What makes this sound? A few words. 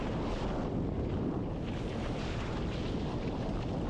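wind and water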